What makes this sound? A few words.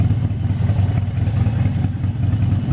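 motorcycle engine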